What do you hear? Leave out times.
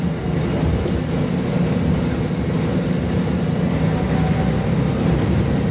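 Mercedes-Benz O405GN articulated bus under way, its six-cylinder horizontal diesel engine running with a steady drone over road noise.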